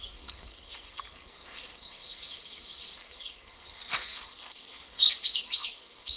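Small wild birds chirping: a string of short, high chirps, then a louder run of about five quick chirps near the end.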